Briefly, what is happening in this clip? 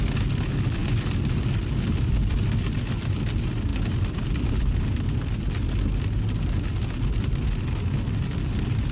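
A car driving in the rain: a steady low rumble of the moving car with the hiss of rain and wet road over it.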